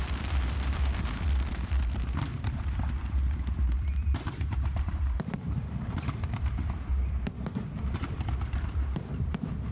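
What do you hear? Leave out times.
Fireworks display.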